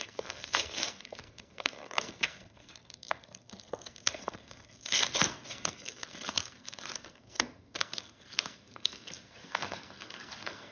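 Plastic blister packaging with a cardboard backing being torn and crinkled open by hand to free trading-card booster packs: irregular crackles and short rips, the loudest tear about halfway through, growing quieter near the end.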